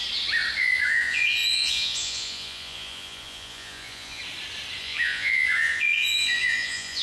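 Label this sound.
bird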